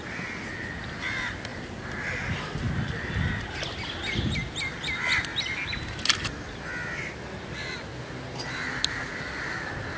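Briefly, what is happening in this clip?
Crows cawing over and over, with many short harsh calls overlapping throughout. A few low thumps and sharp clicks come in between.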